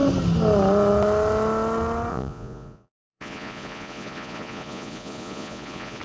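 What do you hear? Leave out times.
Car engine accelerating hard.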